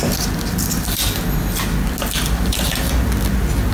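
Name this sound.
sticker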